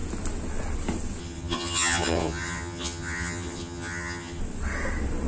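Metal spoon clinking and scraping against a stainless steel pot as chicken masala is spooned onto the rice for biryani layering. There is one sharp clink about two seconds in, followed by a few soft scrapes roughly a second apart.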